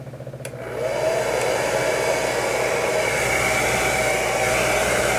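Handheld blow dryer switched on about half a second in, its motor spinning up and then blowing steadily with an even whooshing hiss.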